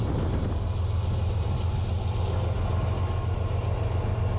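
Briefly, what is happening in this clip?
Union Pacific ES44AC diesel locomotives running under power, heard from a car pacing them.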